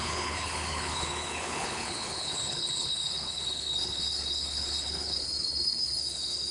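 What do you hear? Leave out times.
Metro-North GE Genesis P32AC-DM diesel locomotive and its passenger coaches rolling into a station, with high, shifting wheel and brake squeal over a low rumble.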